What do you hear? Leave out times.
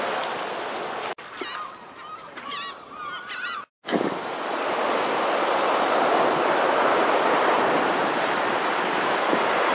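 Surf washing up the beach with wind buffeting the microphone, swelling each time a wave breaks.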